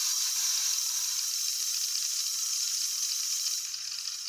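Loud hiss of compressed air blown into the boiler of a homemade single-acting oscillating-cylinder model steam engine, which runs on the air with a rapid mechanical ticking. The hiss eases slightly near the end.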